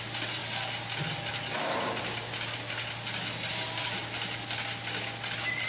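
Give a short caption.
Rotary goat milking parlour machinery running.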